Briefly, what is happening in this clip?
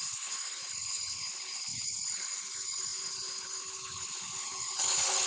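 Radio-controlled model helicopter's motor and rotor whining steadily in flight.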